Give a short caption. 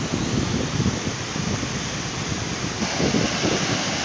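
Sea surf breaking and washing up a sandy beach in a steady rush.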